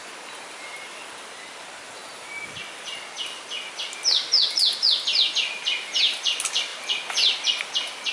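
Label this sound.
bird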